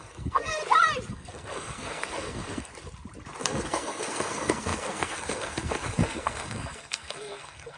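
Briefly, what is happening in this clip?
Children splashing in a water-filled inflatable pool, with high-pitched children's voices calling out now and then over the splashing.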